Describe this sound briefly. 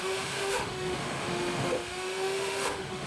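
Dustcontrol DC Tromb 400 construction dust extractor (about 3000 W) running with its shut-off slide closed, the inlet sealed as for filter cleaning: a loud, steady motor whine whose pitch wavers slightly.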